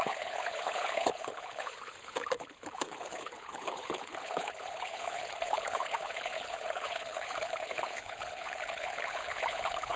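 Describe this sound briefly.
Water from a sump pump's discharge hose pouring steadily down a sluice box, a continuous splashing rush. Occasional short knocks and scrapes of a scoop digging concentrates from a plastic bucket and dumping them into the flow.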